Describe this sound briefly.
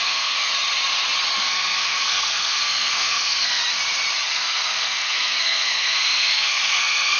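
Steady hiss of hot air blowing from the nozzle of a HIGHTEX S701 hot-air seam welding machine.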